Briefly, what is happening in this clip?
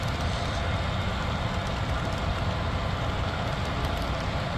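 Model freight train of piggyback trailer flatcars rolling past on the track: a steady rumble with faint clicking from the wheels.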